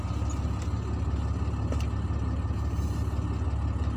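Shacman F2000 dump truck's diesel engine idling steadily, heard from inside the cab as a low rumble.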